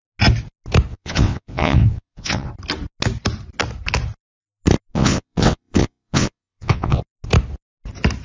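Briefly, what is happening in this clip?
Short, sharp clicks, snaps and knocks of laser-cut plywood parts of a wooden AK-47 model kit being handled and fitted together.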